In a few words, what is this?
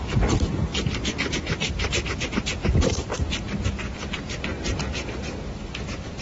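handling noise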